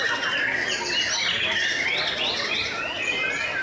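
White-rumped shamas singing: a dense run of overlapping, quickly rising and falling whistled phrases, several caged birds at once.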